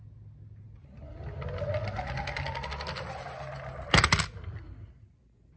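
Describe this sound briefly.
Toy ambulances clicking and knocking against each other and the cardboard box as they are handled.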